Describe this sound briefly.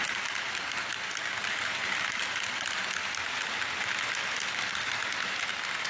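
Model freight cars rolling past on model railroad track: a steady rolling hiss of small metal wheels on rails, with many fine clicks and a couple of louder knocks.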